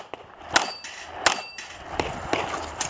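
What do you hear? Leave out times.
Semi-automatic pistol firing many sharp shots in quick strings, with short pauses between strings as the shooter moves to new firing positions.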